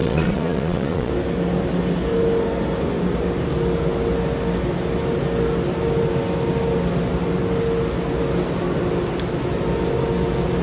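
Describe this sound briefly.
Taiwan Railway EMU900 electric multiple unit standing at the platform with its doors open. Its onboard equipment gives a steady hum with a couple of steady tones.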